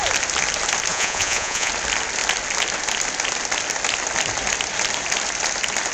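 Large crowd applauding, a steady patter of many hands clapping.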